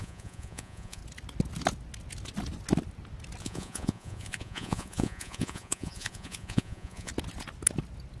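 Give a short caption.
Paper wrapping being stripped by hand from a chain of nickel-cadmium battery cells from a cordless drill's battery pack: a run of irregular light clicks and taps.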